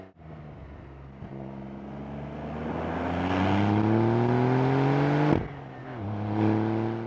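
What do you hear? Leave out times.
Porsche 911 Carrera GTS's flat-six engine accelerating hard, its pitch climbing steadily in two long gear runs.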